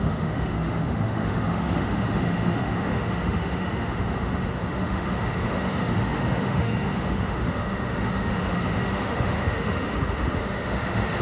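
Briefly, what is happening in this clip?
NJ Transit multilevel passenger coaches rolling past at close range.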